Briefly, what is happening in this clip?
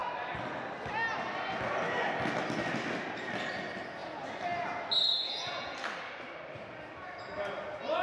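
Basketball game in a large, echoing gym: the ball bouncing and sneakers squeaking on the court floor, with indistinct shouts from players and the sideline.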